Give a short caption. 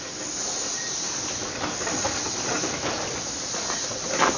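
Rustling and light knocks as straw bedding and a wire cage are handled while a hen is settled inside, over a steady high hiss.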